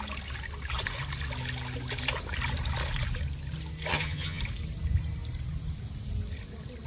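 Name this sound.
water splashing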